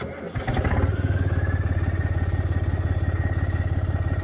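A John Deere tractor's diesel engine being started: a click, then it catches within about a second and settles into a steady run. A whine rises as it comes up to speed and then holds level over the engine.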